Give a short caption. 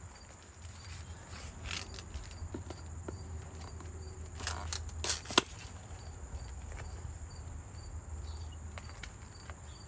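Insects trilling steadily.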